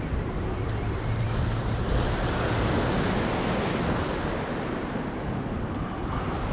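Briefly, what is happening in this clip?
Ocean surf breaking and washing over jetty rocks, with wind rumbling on the microphone.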